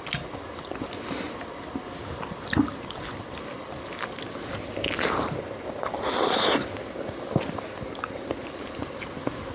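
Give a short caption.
Close-miked eating by hand: fingers squishing and mixing rice with dal and vegetable curry on a metal plate, with chewing and lip-smacking. Many small soft clicks.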